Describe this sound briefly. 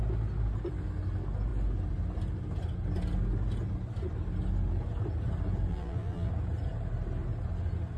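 Diesel engine of a new Tata 4830 16-wheeler truck running at low speed, with a few light clicks.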